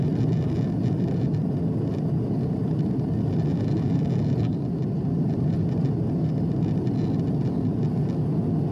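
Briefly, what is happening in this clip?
Cabin noise of an Airbus A340-300 climbing after takeoff: a loud, steady low rumble of its four CFM56 engines and the air rushing along the fuselage, heard from a window seat over the wing.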